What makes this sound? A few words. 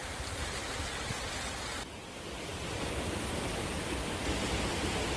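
waterfall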